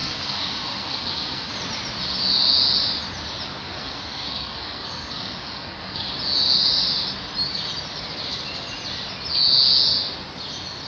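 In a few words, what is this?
bird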